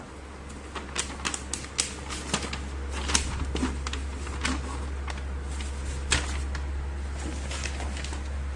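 Paper instruction leaflet rustling and crackling as it is handled and unfolded, in irregular sharp crinkles, over a steady low hum.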